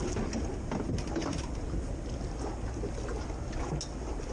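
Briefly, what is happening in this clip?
Steady wind and water noise around a small fishing boat, with faint voices and a few light knocks and clicks.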